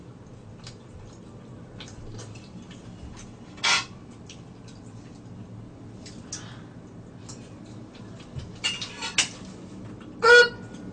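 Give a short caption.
Metal spoon clinking and scraping in a stainless steel bowl in scattered strokes.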